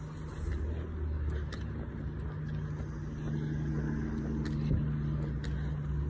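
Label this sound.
motor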